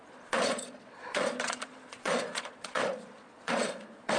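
A microwave oven's sheet-metal casing being struck six times with a long-handled hammer, a little under a second apart. Each blow is a sharp bang with a short metallic ring.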